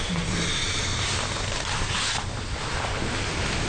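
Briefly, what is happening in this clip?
Steady hiss over a low hum.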